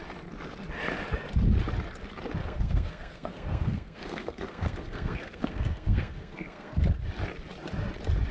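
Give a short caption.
Mountain bike climbing a loose, wet rocky dirt road: tyres crunching over stones, with many irregular knocks and rattles from the bike as it jolts over the rocks.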